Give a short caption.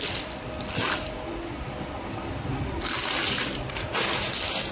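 Plastic snack pouches crinkling in several short bursts as they are handled, set on and taken off a bench scale.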